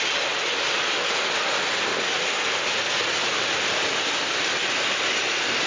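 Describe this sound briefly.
Double-stack intermodal container cars rolling steadily past at speed: a continuous noise of steel wheels on rail.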